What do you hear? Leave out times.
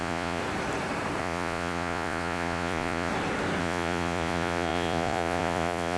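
A C751B electric metro train pulls away from the platform and accelerates, its running noise growing gradually louder.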